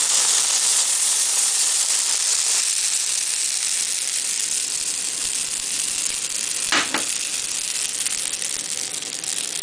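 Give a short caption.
Pancake batter sizzling steadily in a hot non-stick frying pan.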